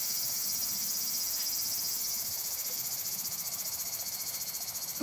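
Steady, high-pitched chorus of insects with a fast, even pulse. Near the end a ukulele starts plucking its first notes.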